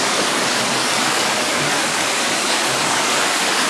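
Water running steadily at a canal lock, an even rushing noise with no change in level.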